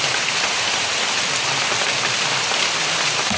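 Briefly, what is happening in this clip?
Steady rain falling on dense forest foliage, with a few sharper drop ticks now and then.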